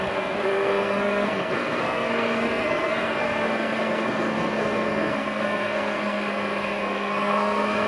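2012 Kawasaki ZX-6R's inline-four engine running at a steady cruise, its pitch stepping up slightly about two seconds in, under heavy wind rush from riding at road speed.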